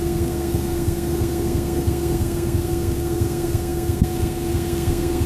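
Steady electrical hum with faint low crackle, the playback noise of blank videotape, and one sharp click nearly four seconds in.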